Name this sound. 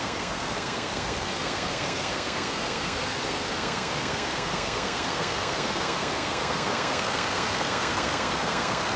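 rushing noise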